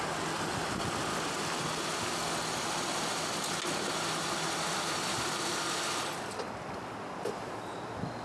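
A car's engine running with a steady hum as the car pulls up and stops, dropping away about six seconds in. Sharp clicks come about three and a half seconds in and again near seven and a half seconds in.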